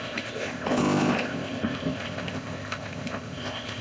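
Rifles of a parade squad brought down to the order in unison: one short, loud burst of hand slaps and rifle butts striking the ground about a second in, over a steady low hum.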